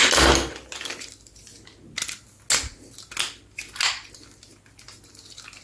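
Folding steel bike lock being unlocked with its key and taken out of its frame-mounted holder: a clunk of handling at the start, then four sharp clicks over the next two seconds.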